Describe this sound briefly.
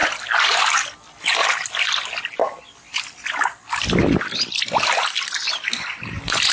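Hands splashing and sloshing through shallow muddy water and scooping mud, groping for fish, in irregular bursts.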